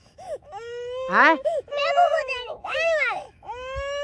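A toddler girl crying in a run of long, high wails that rise and fall, about five of them with short breaks between. She is crying because another child hit her while they were playing.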